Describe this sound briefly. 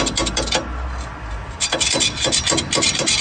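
Stick (SMAW) welding arc on steel: two runs of quick sharp crackles as the electrode is struck and sputters.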